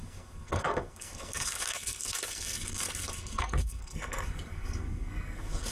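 A Topps trading-card box being handled and moved, with scraping and rustling, a sharp knock about half a second in and a heavier thump about three and a half seconds in as the box is set down on the table.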